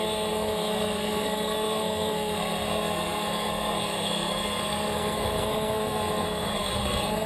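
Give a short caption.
DJI Phantom quadcopter's four electric motors and propellers running with a steady buzzing whine, heard from the GoPro mounted on the drone.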